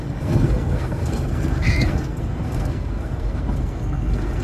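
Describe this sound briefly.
Diesel semi-truck engine running low and steady, heard from inside the cab while the truck rolls slowly.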